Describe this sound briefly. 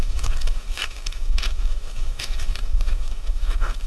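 A knife cutting apart fire-roasted lamb ribs on a wooden plate: the crisp crust crackles and tears, with scattered clicks and scrapes of the blade against bone and plate, over a low rumble.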